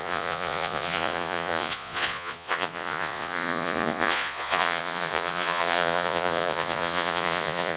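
Skateboard wheels rolling over paving, with several sharp clacks of the board's tail popping and landing around the middle.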